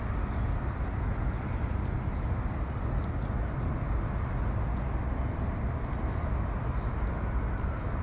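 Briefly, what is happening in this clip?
Steady outdoor city background noise with a deep, even rumble and no single sound standing out.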